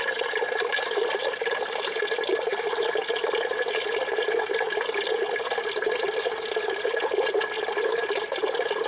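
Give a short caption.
Water pouring steadily from a vented plastic water jug into a black plastic camp shower bag, splashing into the water already inside it.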